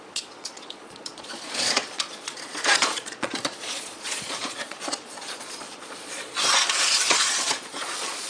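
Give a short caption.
Packing tape being peeled off a cardboard box, crackling and tearing in many short pulls.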